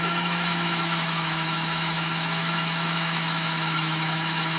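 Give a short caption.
An electric motor running at a constant speed, with a steady hum and a high whine.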